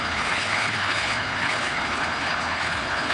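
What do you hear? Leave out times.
Handheld gas torch burning steadily with a continuous hiss, its flame held on an aluminium tank to heat it for brazing.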